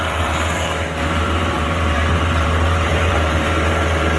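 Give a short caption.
A vehicle's engine running steadily: a loud, unbroken low hum with a constant drone above it.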